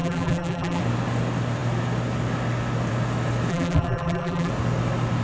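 Steady low mechanical hum under an even hiss, unchanging throughout, with no thunder claps or other sudden sounds.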